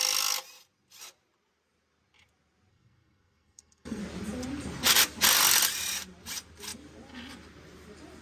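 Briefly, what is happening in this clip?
Cordless DeWalt power tool running bolts out under the truck.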